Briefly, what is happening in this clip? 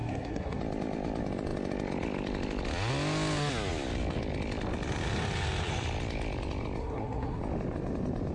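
Muffler-modded two-stroke Stihl top-handle chainsaw idling.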